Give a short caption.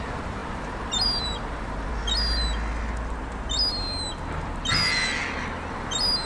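Gulls calling.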